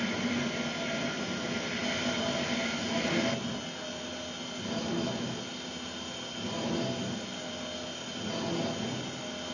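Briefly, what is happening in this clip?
Sieg KX3S benchtop CNC mill finishing a metal block with a 3 mm carbide ball end mill: a steady spindle whine under cutting noise.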